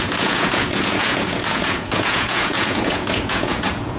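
Ground fountain firework spraying sparks with a dense, rapid crackle of small pops over a hiss, thinning a little near the end.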